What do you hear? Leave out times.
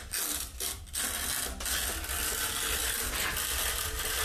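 Sharp steel chisel scraping along an aluminium sign, peeling off its reflective sheeting in repeated scratchy strokes with short breaks between them.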